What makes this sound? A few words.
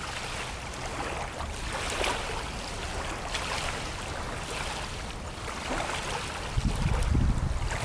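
waves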